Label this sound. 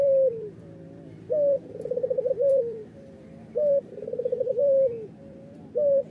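dove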